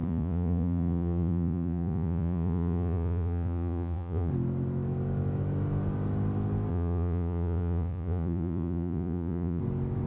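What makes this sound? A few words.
car engine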